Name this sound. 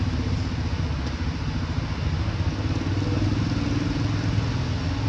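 motorcycle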